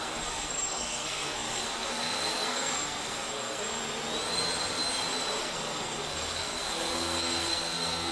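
Small radio-controlled aerobatic plane's electric motor and propeller whining as it hovers and manoeuvres, the high whine stepping up and down in pitch with the throttle.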